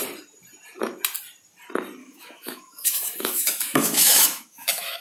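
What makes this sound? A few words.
chewing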